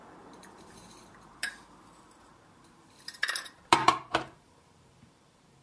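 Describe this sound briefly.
Metal spoon clinking against a glass clip-top jar while scooping rolled oats out of it, with a soft rustle of the oats between the clinks.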